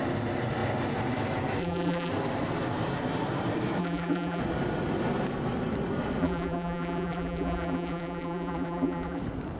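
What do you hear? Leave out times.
Boeing 737 MAX 9's twin CFM LEAP-1B turbofans on landing approach, passing low overhead and flying away: loud jet noise with whining tones falling in pitch just after it passes, settling into a steady rumble that slowly fades.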